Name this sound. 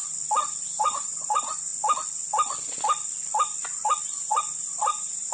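waterhen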